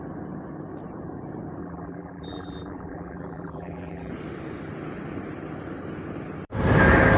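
Steady diesel engine rumble of an asphalt cold milling machine and a Tata tipper truck being loaded from its conveyor. Near the end the sound cuts abruptly to a much louder, closer engine drone.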